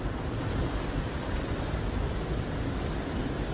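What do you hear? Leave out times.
Car driving slowly through deep floodwater, heard from inside the cabin: a steady low engine and road rumble.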